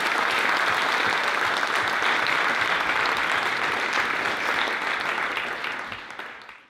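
Audience applauding, a dense even clatter of many hands clapping that tapers off and stops abruptly near the end.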